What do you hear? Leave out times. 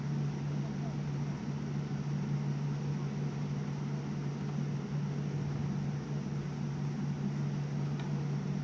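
Steady cabin drone of a jet airliner taxiing, with a constant low hum from its engines running at low power, heard from inside the cabin.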